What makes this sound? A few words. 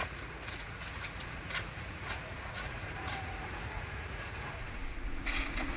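insects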